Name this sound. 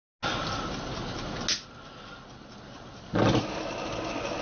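gas burner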